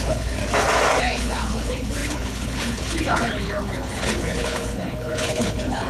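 Bakery shop room sound: background voices over a low steady hum, with a short loud burst of noise about a second in and a faint steady tone near the end.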